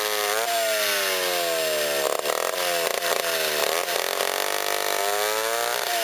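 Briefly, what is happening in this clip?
Poulan B100 two-stroke bow-bar chainsaw cutting through a log at working speed. Its engine pitch falls and rises again and again as it works through the cut.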